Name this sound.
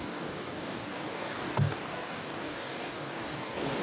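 waterfall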